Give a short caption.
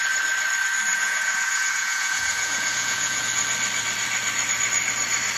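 N scale model freight train running past on its track, led by a Bachmann Dash 8-40CW with DCC sound.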